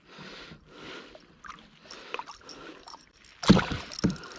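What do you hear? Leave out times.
A hooked Murray cod thrashing at the surface beside a kayak.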